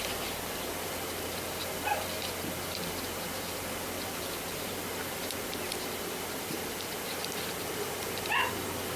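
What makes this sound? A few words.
animal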